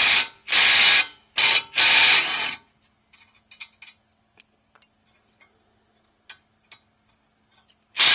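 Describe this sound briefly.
Power tool run in short loud bursts.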